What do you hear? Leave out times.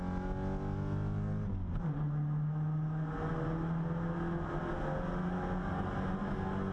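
Nissan 240SX's KA24DE 2.4-litre inline-four accelerating hard, heard from inside the cabin.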